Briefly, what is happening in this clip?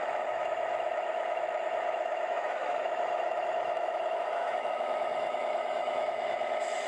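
Radio-controlled scale model truck pulling a tanker trailer, driving with a steady, even drone from its motor.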